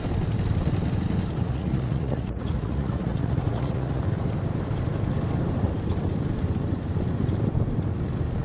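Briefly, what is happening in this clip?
Motorcycle running steadily at low speed over a rough dirt road, its engine mixed with a low wind rumble on the microphone.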